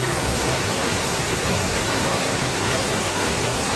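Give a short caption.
Waterfall's steady rush of falling water.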